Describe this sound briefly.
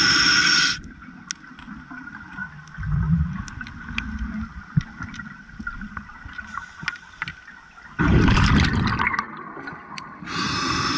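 Scuba regulator breathing underwater.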